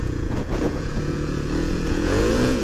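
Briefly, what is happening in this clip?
Kawasaki KLX300's single-cylinder four-stroke engine running under way, its pitch rising and falling again and again as the rider accelerates, shifts gears and eases off.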